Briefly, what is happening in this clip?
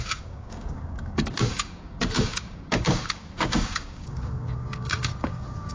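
Sharp clacks and knocks of hand-tool work on a wooden base board: a few single strikes.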